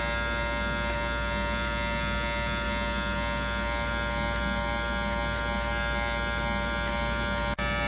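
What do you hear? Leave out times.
Electric hair clippers running with a steady buzz while cutting short hair at the sides and back of the head.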